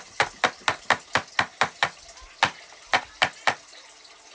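Square metal cake tin filled with brownie batter tapped repeatedly on the worktop to knock out air bubbles. About a dozen sharp knocks, roughly four a second, with a short pause about two seconds in and a last few knocks after it.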